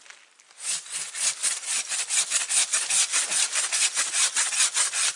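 Hand saw cutting through the trunk of a small spruce in fast, even strokes of about five a second, starting about half a second in.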